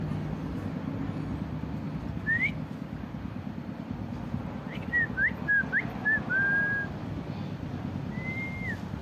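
Short whistled notes over a steady background noise: a single rising note, then a quick run of short chirpy notes ending in a longer one, and later a held note that drops at its end.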